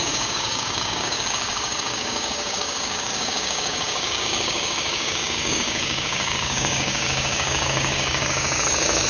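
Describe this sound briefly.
Richpeace large-area automatic sewing machine running steadily, its gantry-mounted head stitching a large panel, with a hiss over it.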